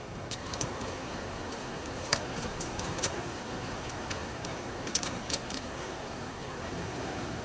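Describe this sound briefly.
Small metal parts clicking and clinking as hands work on a bicycle's rear axle and brake fittings.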